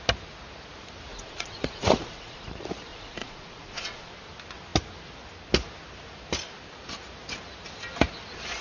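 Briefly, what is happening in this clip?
Long-handled hoe chopping into dry grass and soil.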